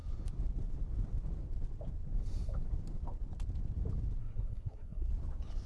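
Steady wind rumble on the microphone. Over it come irregular light clicks and taps of tackle being handled inside an open boat storage compartment.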